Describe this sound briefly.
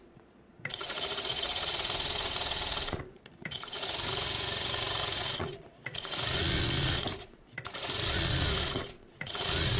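Industrial sewing machine stitching a fabric strip through a loop folder foot in six short runs with brief stops between. The first three runs are steady. The last three each speed up and slow down, with a deeper motor hum.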